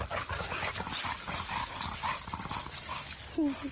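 A stocky American Bully dog panting hard in quick, irregular breaths.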